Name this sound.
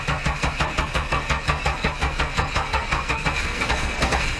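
car engine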